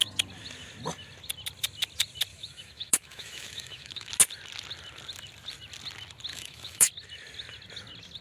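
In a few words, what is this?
dog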